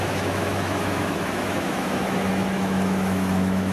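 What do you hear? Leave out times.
Kubota DC70 combine harvester's diesel engine running steadily under load while the machine cuts and threshes rice, a steady engine drone with a broad mechanical noise from the working header and threshing gear over it.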